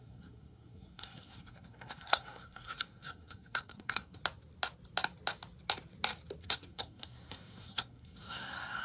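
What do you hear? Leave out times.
Masking tape being peeled off a freshly airbrushed model part, strip by strip.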